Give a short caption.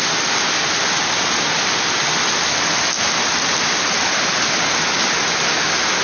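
Steady rain falling on corrugated metal roofing sheets and a wet street, an even continuous hiss.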